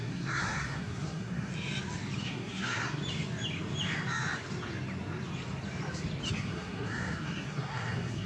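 Birds calling in short, scattered calls, several every second or two, over a steady low hum.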